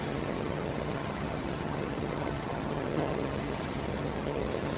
Frankfurt Airport (FRA), Frankfurt am Main, Deutschland - Escelator noises
Since the airport is quite empty during the Corona times, the sound of the escalators became more audible -